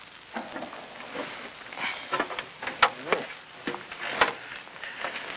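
Scattered light knocks and clicks of a man climbing the steps into the cab of an International Harvester 2+2 tractor, over a steady hiss.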